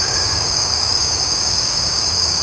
Insect calls, Birds call
Zoom H2n MS+XY